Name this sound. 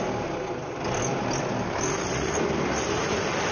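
truck engine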